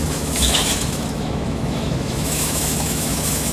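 Crushed ice being tipped from a steel bowl over a fish display, with shushing, rattling showers about half a second in and again near the end, over a steady low machine hum.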